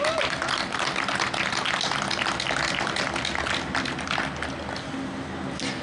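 Scattered applause from the audience, a quick patter of hand claps that thins out and fades away after about four seconds.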